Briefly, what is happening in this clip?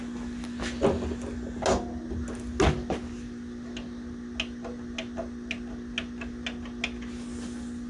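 Kenwood KD-74F turntable being handled: scattered light clicks and ticks.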